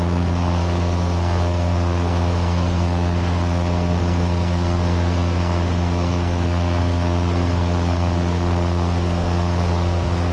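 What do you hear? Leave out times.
Cessna 172's piston engine and propeller running steadily in flight: a constant low drone with even overtones that holds the same pitch and loudness throughout.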